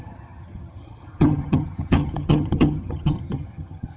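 A quick run of about seven thumps, roughly three a second, starting about one and a half seconds in.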